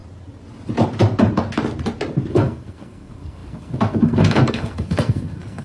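Quick thudding footfalls of a long-haired cat bounding up carpeted stairs, in two runs of rapid thumps a few seconds apart.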